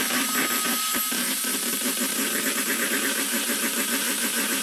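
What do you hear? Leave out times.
Electric mixer running steadily, whipping liquid cream toward a firmer consistency.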